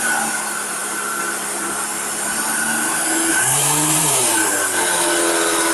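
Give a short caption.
LG 1800W canister vacuum cleaner running with a steady hum, its motor pitch rising and falling in about six louder surges that sound like a car engine revving. The owner suspects a ball bearing in the rotating ring is dragging with too much friction, possibly from dust, causing the vibration sound.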